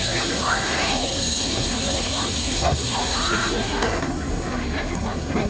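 Steady, loud rushing and humming of machinery heard inside the Atlantis IV passenger submarine's cabin as it rises to the surface, with passengers' voices faintly in the background.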